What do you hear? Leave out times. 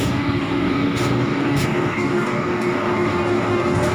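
Large-format flex banner printer running, its print-head carriage travelling along the rail, giving a steady mechanical hum with a few faint clicks.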